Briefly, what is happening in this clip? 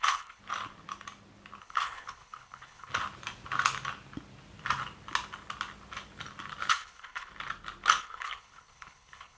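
A plastic 3x3 Rubik's cube being turned by hand: runs of quick clicks and clacks as its layers rotate, broken by short pauses between sequences of moves.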